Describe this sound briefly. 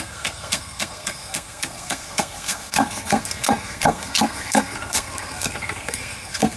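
Cleaver chopping red chili peppers on a thick wooden chopping block: a few light taps.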